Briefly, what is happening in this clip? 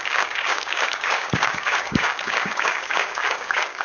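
Live audience applauding: many hands clapping steadily, with a few dull low thumps mixed in.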